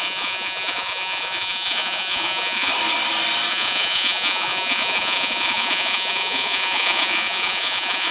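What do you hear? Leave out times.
Table saw ripping a long sheet of OSB lengthwise: a steady, loud whine of the blade cutting through the board.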